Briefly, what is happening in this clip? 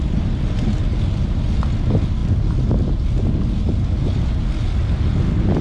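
Wind buffeting the microphone of a camera riding along on a bicycle: a loud, steady low rumble with irregular gusty flutter.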